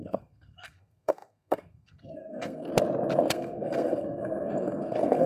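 A few sharp knocks, then about two seconds in skateboard wheels start rolling on pavement: a steady rolling noise that grows louder, with a couple of clicks from the board along the way.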